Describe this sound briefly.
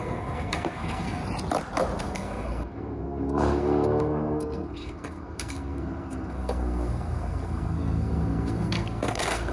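Skateboard on a concrete skatepark ledge: wheels rolling and the board clacking.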